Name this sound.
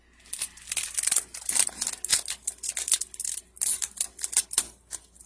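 foil wrapper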